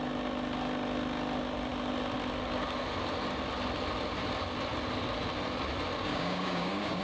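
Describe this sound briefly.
Countertop jug blender running continuously, a steady, loud motor whine as it purées basil, nuts and olive oil into pesto.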